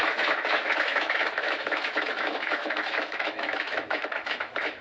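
Audience applauding, a dense patter of claps that thins out near the end.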